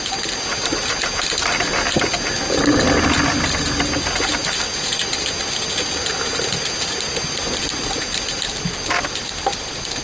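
Underwater ambience picked up by a diver's camera: scattered small clicks and crackles, with a low hum for about a second and a half starting around two and a half seconds in.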